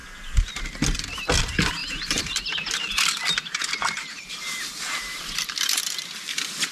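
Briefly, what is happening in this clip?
Fishing rods and gear being handled and loaded into a car boot.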